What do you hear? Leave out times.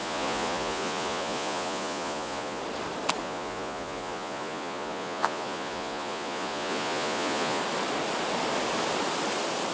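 Sea surf breaking on a sandy beach, a steady rush of waves that swells and eases.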